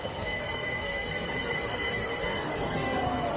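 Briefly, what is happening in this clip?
London Overground class 378 electric multiple unit running into the platform close by, with a steady high wheel squeal over the running noise.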